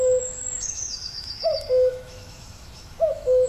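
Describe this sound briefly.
Woodland birdsong.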